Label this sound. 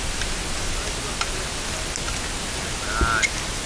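clicks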